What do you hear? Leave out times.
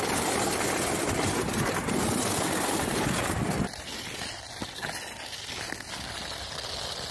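Inline skate wheels rolling and splashing through puddles on wet asphalt and over snow, a steady rushing noise. Its loudness and tone change abruptly several times as one clip cuts to the next.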